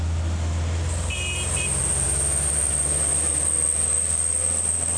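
Diesel engine of a Mitsubishi Fuso Canter light truck running as it approaches and passes close by, a deep steady hum. A short high beep sounds about one and a half seconds in.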